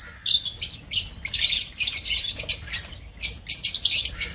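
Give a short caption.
A flock of lovebirds chattering: rapid, high-pitched chirps in dense bursts, separated by short lulls.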